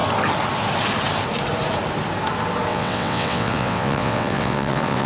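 Outdoor ambience: a steady background hiss with a low hum, a faint steady high tone and a few soft, brief rustles of dry leaf litter underfoot.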